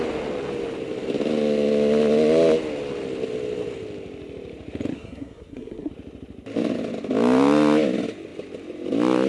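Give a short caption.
Husqvarna WR300 two-stroke dirt bike engine revving up and down with the throttle, its pitch rising and falling in repeated pulls, over the rattle and clatter of the bike on rough ground.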